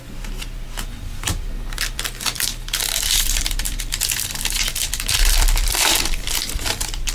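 Foil wrapper of a Bowman Draft baseball card pack being torn open and crinkled, loudest in a rip about five and a half seconds in. Light clicks of cards being handled come before it.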